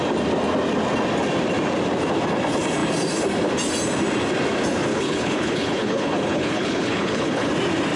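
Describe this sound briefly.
Freight train cars rolling steadily past, a continuous rumble and clatter of steel wheels on the rails with no letup.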